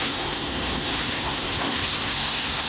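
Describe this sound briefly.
Broccoli sizzling as it is stir-fried in a nonstick pan, stirred and tossed with a wooden spatula, over a faint steady hum.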